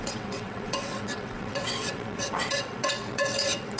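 Metal tongs scraping and clinking against a metal pan as a thick, creamy noodle mixture is pushed out and poured into a paper cup. There are several sharp clinks, some ringing briefly.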